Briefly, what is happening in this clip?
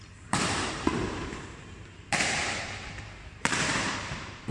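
Badminton rackets striking a shuttlecock in a rally.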